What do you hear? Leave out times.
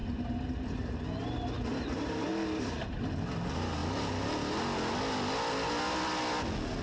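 A dirt-track race car's engine heard from inside the cockpit, its pitch climbing and falling as it revs and lifts through the laps.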